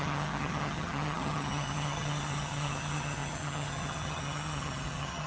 Soundscapes > Urban
Park outside with a train nearing the station
The general ambiance of the park right outside my house as a train is arriving at the nearby station. Recorded with the integrated microphones on a Zoom H5, stereo settings.
ambiance, city, field-recording, h5, park